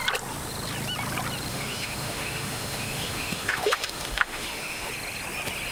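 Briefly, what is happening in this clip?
Outdoor natural ambience of many wild birds chirping and calling, with short high trills that repeat now and then.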